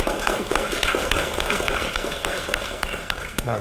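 Hands clapping in a steady rhythm, about three or four claps a second, amid laughter.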